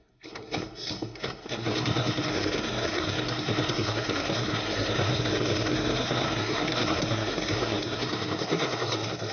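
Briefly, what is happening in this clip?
Sewing machine stitching a decorative stitch along the seams of a quilt block.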